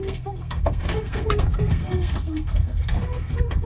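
Dog whining in a quick series of short, high-pitched whimpers, about three or four a second, while it works its nose at the find in the woodpile.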